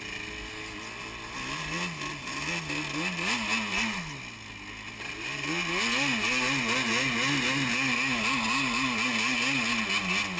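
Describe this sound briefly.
Sport quad (ATV) engine revving up and down again and again as it is ridden through sand, its pitch rising and falling with each throttle burst.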